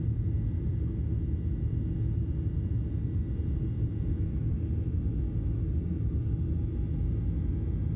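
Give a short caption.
Boeing 737-900's CFM56-7B turbofan engines heard from the cabin over the wing, spooling up for takeoff.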